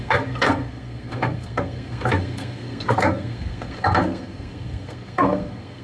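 Sharp metallic clicks and clinks from the open headstock gearbox of a Japanese lathe as its gears are shifted by hand: about a dozen, irregularly spaced, over a faint steady low hum.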